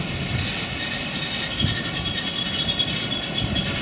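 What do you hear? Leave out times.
Freight train of double-deck car-carrier wagons rolling past.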